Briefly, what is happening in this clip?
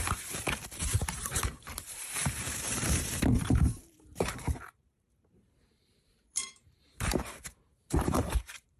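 Standing-desk frame parts being unpacked from a cardboard box: packing foam and cardboard rustling and scraping, with metal parts clinking.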